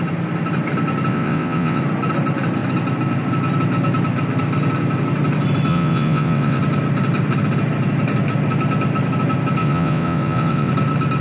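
A small engine running steadily, with a constant high whine over a dense, rapid rumble.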